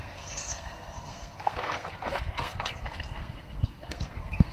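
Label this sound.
wading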